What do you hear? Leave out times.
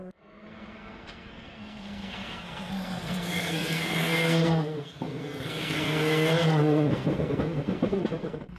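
Rally car engines on a special stage. First a car is heard at a distance through a corner. After a sudden cut, another car approaches at full throttle, its engine note climbing through the gears with short breaks at the gear changes.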